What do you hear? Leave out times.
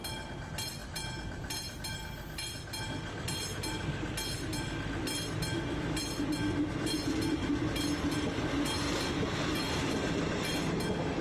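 Level-crossing warning bell (AŽD 71 crossing with a classic mechanical bell) ringing in a steady rhythm while a ČD class 814 RegioNova diesel railcar runs over the crossing.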